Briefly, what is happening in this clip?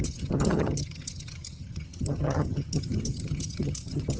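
Aerosol spray-paint can sprayed in short, irregular bursts onto poster board, with quick sharp clicks and taps of the can as it works the surface.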